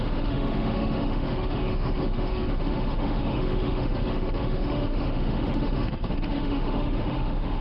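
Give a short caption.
John Deere self-propelled forage harvester running under load while chopping maize: a loud, steady drone of engine and chopping machinery.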